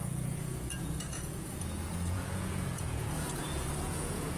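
Metal spoon clinking a few times against a ceramic bowl while stirring chicken rice porridge, over a low steady rumble.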